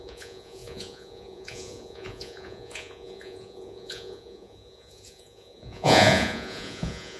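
Fingers mixing rice and dal on a steel plate, with faint small clicks and squishes. About five and a half seconds in comes one short, loud breath, a sigh or snort.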